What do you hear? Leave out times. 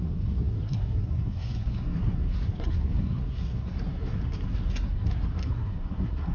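Steady low rumble of wind and riding noise from a bicycle rolling along a paved path, with scattered clicks and rattles.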